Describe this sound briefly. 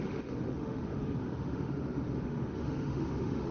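Rolls-Royce Trent 700 turbofans of an Airbus A330 freighter running at taxi power.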